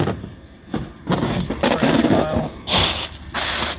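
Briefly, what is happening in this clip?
A few light knocks from handling.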